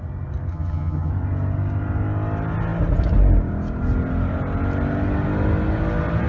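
Audi RS6 Performance's twin-turbo V8, with a sport exhaust, heard from inside the cabin under full acceleration. The revs rise steadily in second gear, break off in a short, loud, rough moment at the upshift to third about two and a half seconds in, then climb again.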